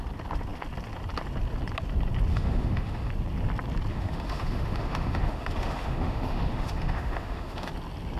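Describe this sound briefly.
Mountain bike riding over rocky, gravelly singletrack: a steady low rumble of wind on the microphone and tyres on dirt, with frequent sharp clicks and rattles as the bike crosses stones.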